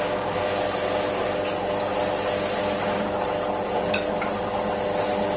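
LG Intellowasher front-loading washing machine tumbling a small wash load: a steady motor hum with water sloshing in the drum. A single sharp click about three and a half seconds in.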